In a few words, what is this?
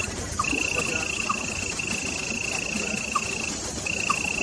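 insects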